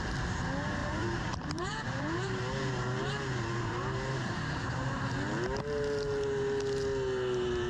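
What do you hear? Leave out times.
1997 Polaris XC 600's two-stroke triple engine running hard at high revs.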